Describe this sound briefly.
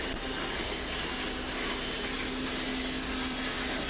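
Toy train running around its oval track, a steady motor whir with a faint hum.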